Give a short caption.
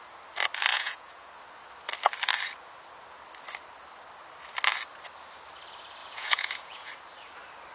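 Thick-bladed Richard Kapeller survival knife chopping an onion on a wooden cutting board.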